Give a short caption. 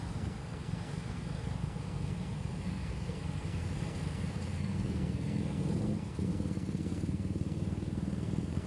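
Steady low rumble of riding a motorcycle along a road in traffic: the engine and wind buffeting the microphone, with other motorbikes and cars close by.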